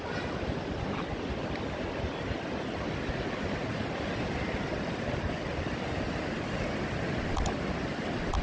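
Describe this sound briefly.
Surf breaking on a sandy beach: a steady wash of waves.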